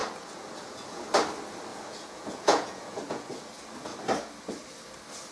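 About half a dozen light knocks and clicks at irregular intervals, over a faint background.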